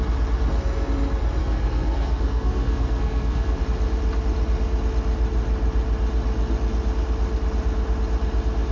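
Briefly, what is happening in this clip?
Heavy diesel engine idling steadily, with an even low throb and a constant hum.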